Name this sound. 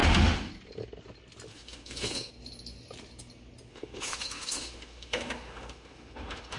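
door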